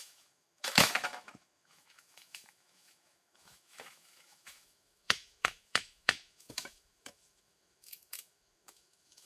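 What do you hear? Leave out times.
Bamboo being chopped with a blade.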